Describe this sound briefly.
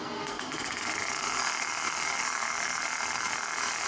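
Electromagnetic muscle-stimulation (EMS sculpting) applicators pulsing through a muscle-contraction phase.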